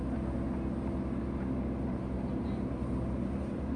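JCB 3DX backhoe loader's diesel engine running steadily while the backhoe arm digs.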